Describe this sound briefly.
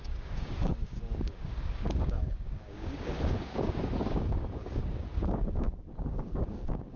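Wind buffeting the camera's microphone on an exposed summit: a loud, gusty low rumble that swells and drops, with scattered pops and crackles.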